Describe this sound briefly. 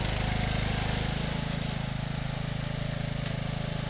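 Bolens riding lawn mower engine running steadily under way.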